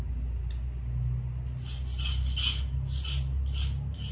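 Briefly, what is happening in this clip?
Small knife blade shaving a thin bamboo kite spine: quick runs of short, dry scraping strokes with brief pauses between them, over a steady low hum.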